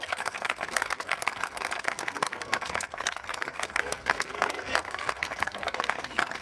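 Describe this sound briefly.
A crowd applauding.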